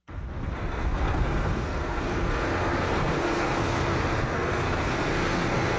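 Steady engine and road noise of a moving bus, a loud even rumble with a faint hum, cutting in abruptly just after the start.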